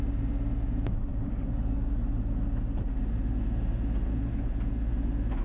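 Bobcat E42 mini excavator's diesel engine running steadily while the boom works, heard from inside the cab, with one sharp click about a second in.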